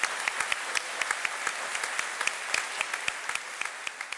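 Audience applauding: many hands clapping in a dense, steady patter that thins slightly near the end.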